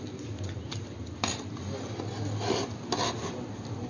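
A ladle scraping and knocking against the inside of a kazan as stewed potatoes and vegetables are scooped out, with sharper scrapes about one and a half and three seconds in. A steady low hum runs underneath.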